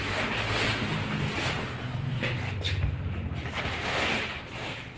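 Handling noise from a large plastic-wrapped electric water heater being touched and moved: soft rustles with a few light knocks.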